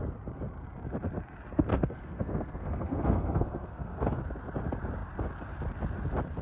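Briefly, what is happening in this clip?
Inside the cabin, the SEAT Leon FR's 1.4 turbo engine, fitted with a downpipe and straight-piped valved exhaust, holds a steady note at speed.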